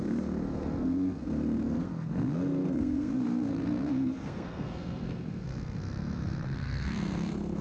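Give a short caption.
Motocross dirt bike engine heard up close from a camera on the bike, revving hard and easing off over and over as it is raced around the track. There are quick rises in pitch as it accelerates, and the throttle shuts off briefly a few times.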